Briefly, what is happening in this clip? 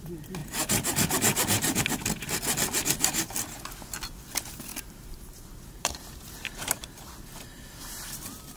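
Hand saw cutting wood in several spells of rapid back-and-forth strokes, with short pauses between.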